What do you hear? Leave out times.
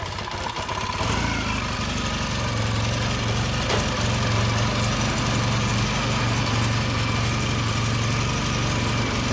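1970 Kawasaki 650-W1SA's vertical-twin engine idling steadily through its stock mufflers.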